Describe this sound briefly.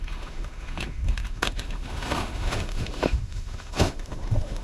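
Crisp crackling and crinkling of cabbage leaves being handled and broken off as heads are harvested.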